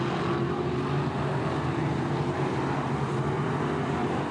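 Several BriSCA F1 stock cars' V8 engines running together in a pack, a loud steady blare with no single car standing out.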